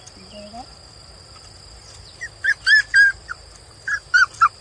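Young puppies whimpering in short high-pitched squeals: a quick run of them about halfway through, the loudest, and another run near the end.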